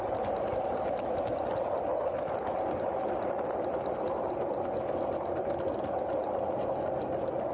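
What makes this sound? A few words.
miniature steam locomotive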